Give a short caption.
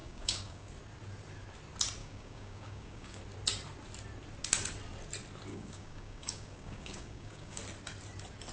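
Close eating sounds: scattered crisp crunches and crackles as lettuce leaves and deep-fried chicken with a corn-flour and oat crust are torn and bitten.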